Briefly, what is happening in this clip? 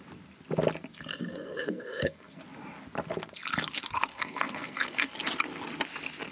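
Close-miked eating sounds.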